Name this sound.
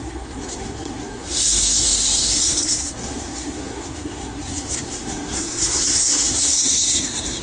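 marker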